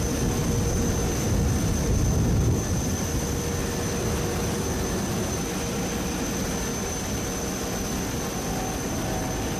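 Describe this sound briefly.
Steady noise inside an Airbus A350-900 cockpit from its Rolls-Royce Trent XWB jet engines and air systems.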